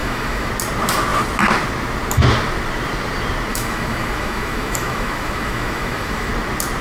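Scattered single clicks of a computer mouse and keyboard, faint, with two louder knocks about one and two seconds in, the second with a dull low thud.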